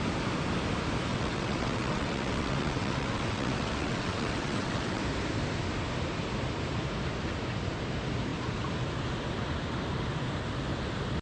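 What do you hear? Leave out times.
Rushing water of a glacial mountain river pouring through a rocky channel and churning into whitewater.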